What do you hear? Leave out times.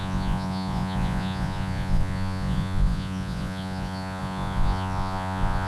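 Spitfire's V12 piston engine running at low taxiing power, a low rapid throb. Small birds chirp throughout, high above it.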